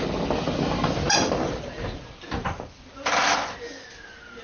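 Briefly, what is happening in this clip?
Doors of a JR Kyushu 815-series electric train closing at a station stop: a short steady tone, sliding and knocks from the doors.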